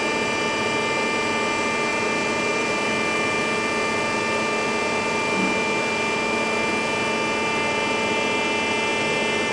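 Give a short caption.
Steady electrical and mechanical hum of a powered-on friction stir welding machine, a constant whine of several fixed tones that holds at one level.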